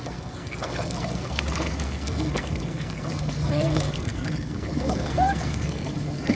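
Shallow sea water sloshing and trickling around rocks and wading children, with small splashes throughout.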